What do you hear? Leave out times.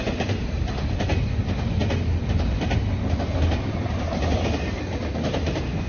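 Double-stack intermodal well cars of a freight train rolling past: a steady low rumble of steel wheels on rail with repeated clickety-clack as the wheel sets cross the rail joints.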